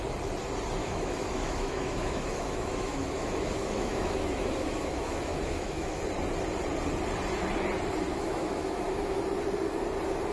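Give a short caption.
Interior of an MTR M-Train electric multiple unit accelerating away from a station.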